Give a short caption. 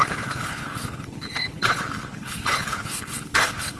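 RC car's electric motor and gear drivetrain running with a steady whir, heard from a camera mounted on the car, broken by about five sharp knocks and scrapes as it jolts over cracks in the asphalt.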